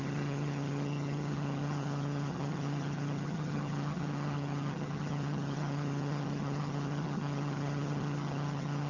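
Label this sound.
small engine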